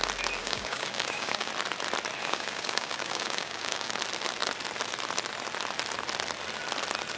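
Heavy rain falling on wet paving stones: a dense, steady patter of drops.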